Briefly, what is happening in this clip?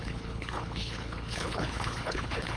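Water splashing and sloshing during a milkfish harvest, as fish are scooped from the net into plastic crates, with many short, sharp splashes throughout. A steady low hum runs underneath.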